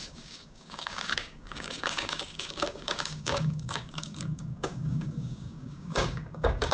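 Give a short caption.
Plastic vacuum-sealer bag crinkling as it is handled and laid into a Bonsenkitchen vacuum sealer, with a few sharp clicks as the sealer's lid is pressed down and latched.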